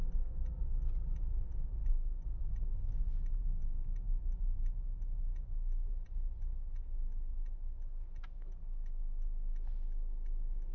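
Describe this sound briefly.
Car's turn-signal indicator ticking at a steady, even rate over the low hum of the car's cabin.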